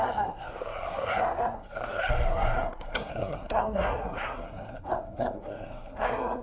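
Many shelter dogs barking together in a continuous, overlapping chorus. The keeper puts it down to strangers arriving at feeding time.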